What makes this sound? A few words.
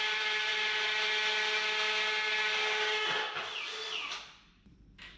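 drill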